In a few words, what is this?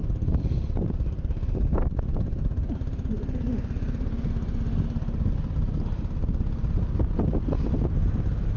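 scooter engine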